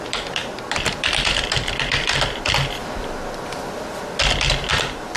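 Computer keyboard typing, faint: a quick run of keystrokes, a pause of about a second and a half, then a second run of keystrokes near the end.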